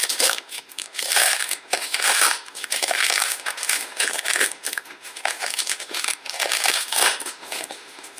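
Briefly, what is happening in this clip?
Foil wrapper of a Topps Chrome baseball card pack crinkling in irregular bursts as it is torn open and handled by hand.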